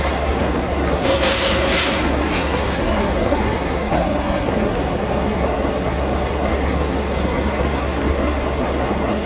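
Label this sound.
freight train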